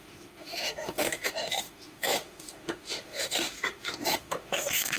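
Cardboard shipping box being cut and opened: scissors scraping through packing tape and cardboard flaps rubbing, with scattered sharp scrapes and knocks, the loudest about two seconds in and a dense run near the end.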